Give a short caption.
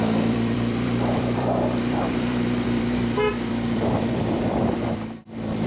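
Benelli TRK 502X's parallel-twin engine running under way.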